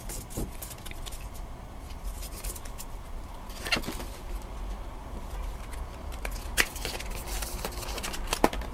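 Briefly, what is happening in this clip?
Small photocards being flipped through and handled, with soft scattered clicks and paper rustles of cards sliding over one another and light cardboard boxes being touched.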